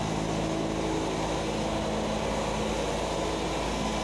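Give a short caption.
Sawdust hammer crusher and airflow dryer line running: a steady, loud drone of electric motors and fans, with several steady hum tones over a constant rush of air and material.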